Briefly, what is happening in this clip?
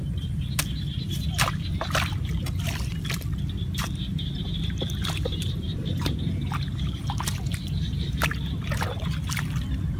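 A hoe blade chopping and scraping into wet mud and shallow water, in a run of irregular strikes and splashes, over steady sloshing and trickling water. A steady high-pitched hum runs underneath.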